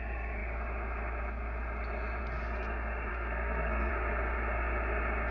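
Steady hiss and static from an ICOM IC-7300 transceiver's speaker, tuned to 3.865 MHz lower sideband with no station on it, over a steady low hum; it grows slightly louder partway through. The owner puts the noise down to interference from his solar power system.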